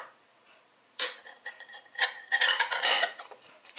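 White ceramic plate and bowl clinking and clattering against each other as the plate is fitted over the bowl of soaked seeds to drain off the rinse water. There is a sharp knock at the start, another about a second in, and a quick run of clinks and rattles about two and a half to three seconds in.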